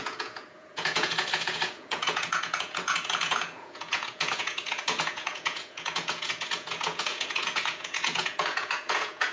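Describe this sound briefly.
Fast typing on a Razer BlackWidow X Chroma with clicky Razer Green mechanical switches.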